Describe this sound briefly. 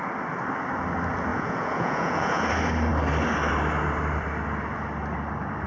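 A passing engine drones over a steady outdoor hiss.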